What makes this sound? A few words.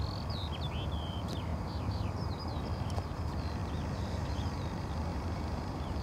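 birds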